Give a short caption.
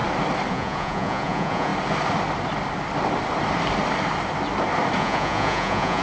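Steady splashing and sloshing of water as a herd of African elephants bathes and rolls in the shallows of a waterhole.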